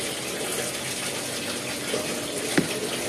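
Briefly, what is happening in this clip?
Steady hiss from the stove as cooking oil heats in a wok.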